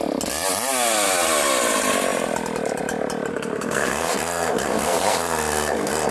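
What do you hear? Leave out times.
Husqvarna 2100XP's 100cc two-stroke chainsaw engine running hard at high revs, pulling a 50-inch bar through wood, its pitch dipping and climbing back several times as it bogs and recovers in the cut.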